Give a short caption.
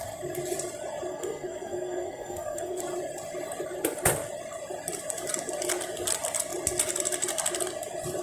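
Small plastic sachets crinkling and rustling as they are snipped open with scissors and squeezed out, with sharp clicks and taps.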